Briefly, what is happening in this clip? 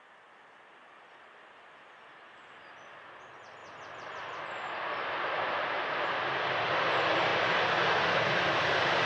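Ryanair Boeing 737's jet engines and the hiss of spray off its wheels on a wet runway during the landing roll.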